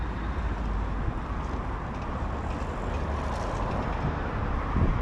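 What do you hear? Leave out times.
Steady road traffic noise from passing vehicles, with a deep low rumble.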